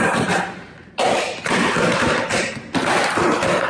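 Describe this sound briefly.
Tarot cards being shuffled and handled.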